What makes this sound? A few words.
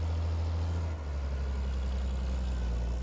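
tractor engine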